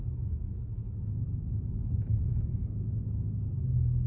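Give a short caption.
Car cabin noise while driving: a steady low rumble of road and engine noise.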